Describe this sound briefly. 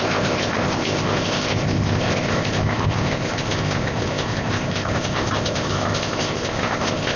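Heavy rain falling on corrugated metal sheet roofs: a steady, dense patter of many small drop impacts.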